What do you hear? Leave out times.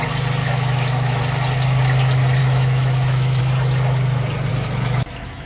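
Waste water pouring out of a motorhome's holding tank through its drain outlet, a steady gush with a low hum.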